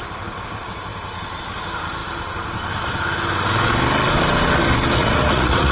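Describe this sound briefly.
Honda Africa Twin's parallel-twin engine running on the move, with wind and road noise on the bike-mounted microphone.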